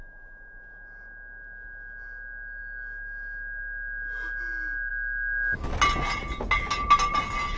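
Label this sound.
ringing tone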